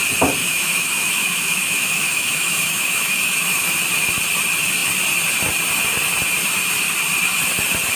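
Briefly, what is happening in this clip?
Large vertical sawmill band saw running and ripping a neem log lengthwise: a steady high whine over the machine's running noise.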